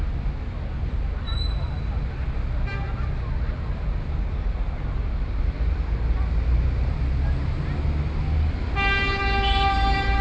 the Bund, Shanghai - Tourist area
the Bund's environmental sounds, Traffic Sound, Bell tower, Very many people and tourists, Binaural recording, Zoom H6+ Soundman OKM II